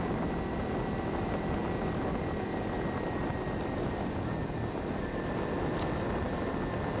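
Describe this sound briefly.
Kawasaki Ninja 300 parallel-twin motorcycle riding steadily at road speed, its engine noise mixed with loud, even wind rush on the bike-mounted microphone. A thin, steady high tone runs through it.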